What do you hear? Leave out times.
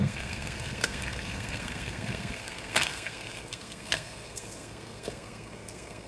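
Kitchen prep.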